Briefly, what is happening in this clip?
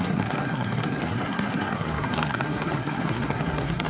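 Diesel locomotive's engine running steadily with a low, even hum as it slowly moves a train of flat wagons, with the wagons' wheels rolling on the rails.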